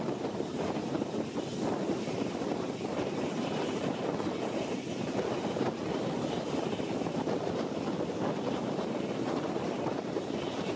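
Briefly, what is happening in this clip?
Steady rush of wind buffeting the microphone, mixed with the running noise of a train hauled by LNER A4 steam locomotive 4464 Bittern, heard from directly behind its tender.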